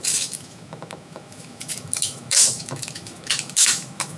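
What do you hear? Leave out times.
Hands unpacking batteries: two long stretches of crinkling and tearing plastic packaging, with scattered clicks.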